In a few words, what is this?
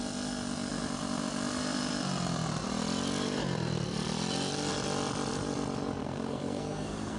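go-kart engine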